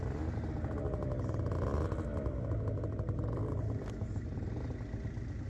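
Motor scooter engine picking up revs as the scooter pulls away, then running steadily while it rides, with a rapid clatter for a couple of seconds.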